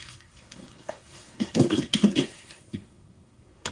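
Small plastic ink bottles being handled on a tabletop: a few faint clicks, then a cluster of soft taps and knocks about halfway through, and one sharp click near the end.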